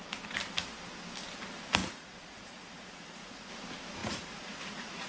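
Cardboard shipping box being opened by hand: a few light clicks and scrapes, a sharp snap about one and a half seconds in and another about four seconds in, over a steady background hum.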